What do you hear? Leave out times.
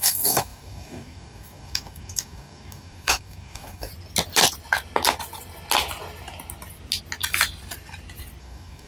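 Small cardboard blind box being handled and opened by hand: scattered sharp clicks and taps with short scraping rustles.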